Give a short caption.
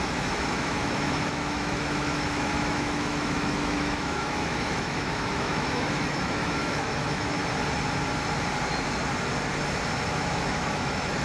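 A line of cotton waste recycling machines running, their electric motors and belt and chain drives giving a loud, steady industrial noise with a few faint steady hums on top.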